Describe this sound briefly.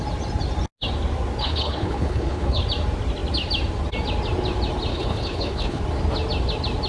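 Small birds chirping and trilling.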